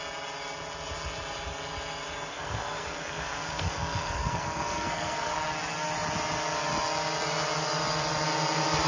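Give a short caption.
Small electric quadcopter's motors and propellers humming steadily, growing louder as it comes in under its return-to-launch failsafe, with gusts of rotor wash buffeting the microphone.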